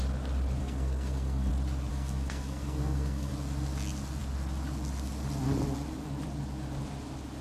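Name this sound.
outboard motor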